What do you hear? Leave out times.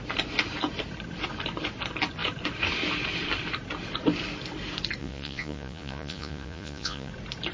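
Close-up chewing and biting of crisp flatbread pizza, with irregular crunches and wet mouth clicks.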